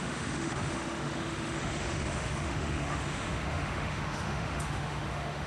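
Steady outdoor city ambience: distant traffic noise with a low, even hum underneath.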